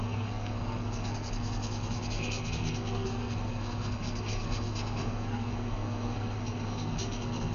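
A felt-tip marker scratches on paper in quick back-and-forth colouring strokes, loudest through the middle and again near the end. Under it runs a steady low hum.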